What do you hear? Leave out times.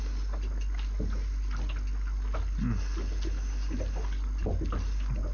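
A man eating steamed mud crab.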